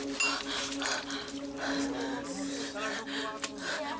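Small objects clattering and clinking on a wooden table as hands grab and shove at them, in irregular knocks over a low steady hum.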